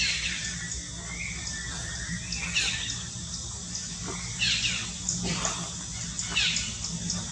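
Macaque giving a series of short, high cries that fall in pitch, repeated every second or two.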